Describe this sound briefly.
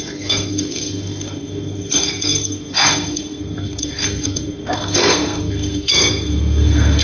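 Knife and fork clinking and scraping on a plate while cutting a fried sausage.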